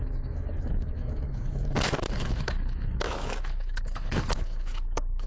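Car driving with a steady low rumble, then about two seconds in a crash: a sudden loud impact followed by a couple of seconds of scraping and clattering, with a few sharp knocks near the end.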